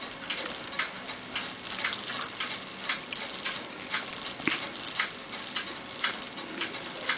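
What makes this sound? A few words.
clock movement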